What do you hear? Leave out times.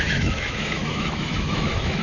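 Steady low wind rumble on the microphone.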